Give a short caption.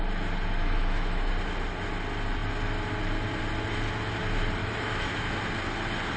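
1994 Rover 620 Si Lux's Honda F20Z1 2.0-litre SOHC four-cylinder engine driven hard, its note rising and falling with the throttle and gear changes, over steady road and wind noise.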